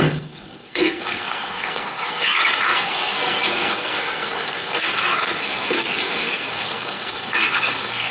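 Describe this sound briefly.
Chicken and jackfruit pieces sizzling in a cast-iron kadai while a wooden spatula stirs them, knocking and scraping against the pan over and over.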